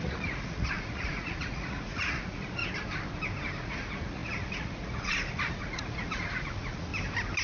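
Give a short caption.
A large flock of crows calling while circling overhead, with many short caws overlapping into a constant chorus.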